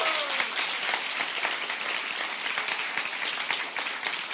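Large crowd applauding, with a few shouted cheers that fade out just after the start.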